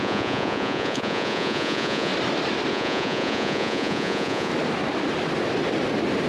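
Ocean surf breaking and washing over the boulders of a rock jetty: a steady rush of water.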